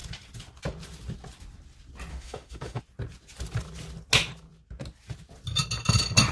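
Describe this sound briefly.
Irregular clanks, knocks and scrapes of a kitchen faucet, its supply hoses and hand tools being handled against a stainless steel sink as the old faucet is pulled out of the sink deck.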